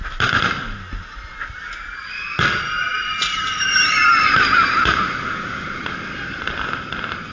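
Aerial fireworks shells bursting: several sharp bangs, the loudest about two and a half seconds in, over a steady background din.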